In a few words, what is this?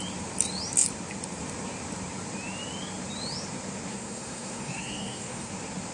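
chirps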